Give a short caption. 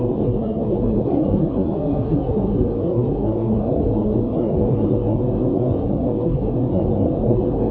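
Airflow buffeting the microphone of a wing-mounted camera on a hang glider in flight: a loud, steady, low rumble of wind noise.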